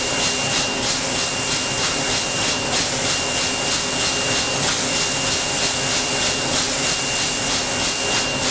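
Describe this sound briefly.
CT-9914 plastic bag wicketing machine running, its rotary stacking arms cycling with a fast, even rhythmic clatter over a steady hum and hiss.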